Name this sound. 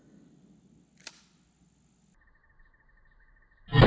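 shotgun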